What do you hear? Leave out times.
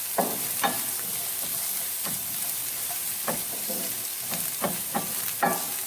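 Chopped onions frying in butter in a nonstick pan, a steady sizzle, while a wooden spatula stirs them, with irregular scrapes and light knocks against the pan. The onions are being fried until they turn translucent.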